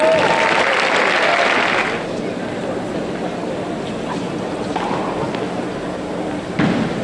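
Indoor arena crowd applauding and cheering for about two seconds, then dying away. Then the sharp pock of a racket striking a tennis ball on a serve about four and a half seconds in, followed by louder ball strikes near the end of the rally.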